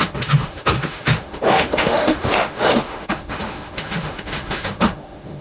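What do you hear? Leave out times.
Metal folding step ladder being handled and climbed.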